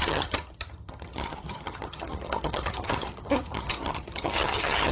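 Plastic action-figure packaging being handled and pulled apart: a dense run of small clicks and crinkles, loudest at the start and again near the end.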